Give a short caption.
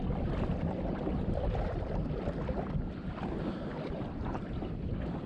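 Wind buffeting the microphone and choppy water slapping against a kayak's hull.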